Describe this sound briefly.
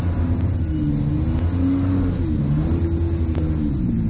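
Demolition-derby minivan's engine running and revving up and down several times, heard from inside its stripped-out cab, with a few light knocks.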